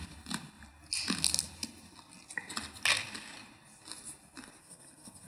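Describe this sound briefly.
Soft handling noises at the altar: scattered clicks, rustles and crinkling.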